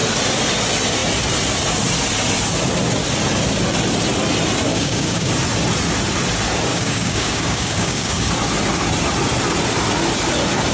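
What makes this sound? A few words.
water spray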